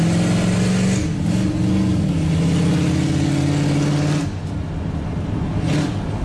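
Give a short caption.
Vehicle engines and road noise on the move: a steady engine drone whose pitch drops and picks up again several times.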